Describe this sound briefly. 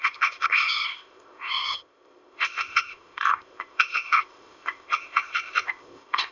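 Common moorhen calling: short notes repeated in quick runs, a few notes at a time.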